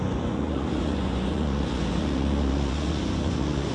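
Jet boat's engine running steadily while under way, a low hum of several steady tones under a rush of wind noise.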